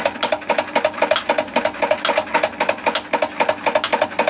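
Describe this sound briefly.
Wilesco D20 model steam engine running steadily and driving a belt-driven EKT model workshop machine: a rapid, even mechanical clatter.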